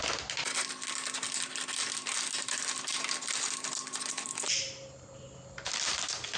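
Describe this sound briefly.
Plastic crisp packet being cut and worked by hand.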